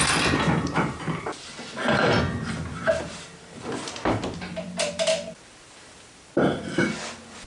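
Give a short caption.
Workshop handling sounds: about half a dozen loud knocks and clanks at irregular intervals, several with a brief metallic ring, as tools and parts are handled around the engine and hull.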